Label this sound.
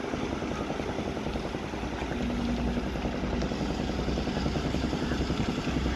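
excavator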